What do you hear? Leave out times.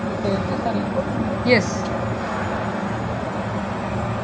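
Laminated-glass line machinery running steadily: a roller conveyor carrying glass into the heating oven and nip-roll press, a continuous rolling hum with steady tones.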